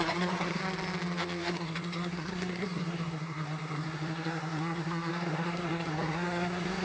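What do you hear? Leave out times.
Motors and propellers of the radio-controlled aircraft carrying the camera, heard from on board.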